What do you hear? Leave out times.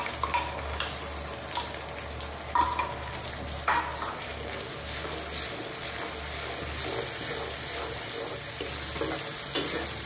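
Ground mustard masala paste sizzling in hot oil with fried onions in an aluminium kadai, being stirred and fried.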